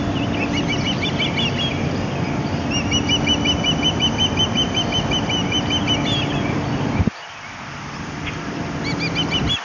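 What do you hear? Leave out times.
Ospreys calling: several series of high chirps.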